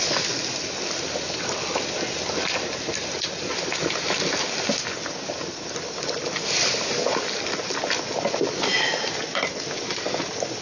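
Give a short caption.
A pot of chicken in peanut butter sauce bubbling over a wood fire, hissing steadily, while a wooden spoon stirs it gently, with scattered sharp clicks and taps throughout.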